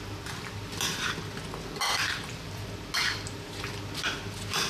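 A spoon stirring yogurt into diced fruit and walnuts in a bowl: about five short stirring strokes, roughly one a second.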